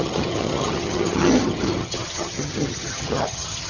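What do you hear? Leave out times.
Garden hose spray nozzle jetting water onto a car's body panels and the wet concrete driveway.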